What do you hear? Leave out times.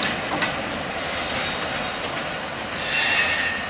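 Short freight train's steel wheels rolling on the rails as it moves away.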